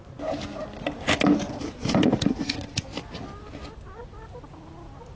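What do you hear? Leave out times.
A man imitating a rooster's crow.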